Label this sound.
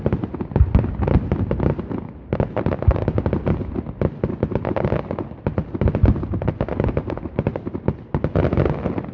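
fireworks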